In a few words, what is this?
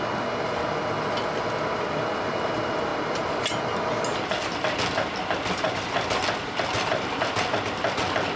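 forge blower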